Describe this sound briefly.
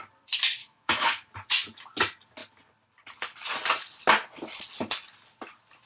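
Plastic shrink-wrap crinkling and tearing as a sealed trading-card box is unwrapped.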